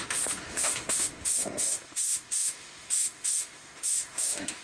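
Aerosol spray-paint can hissing in a quick series of short bursts, about two a second, as green paint is sprayed onto rifle magazines.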